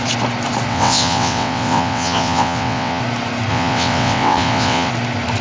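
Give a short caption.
Pages of a photo book being turned by hand.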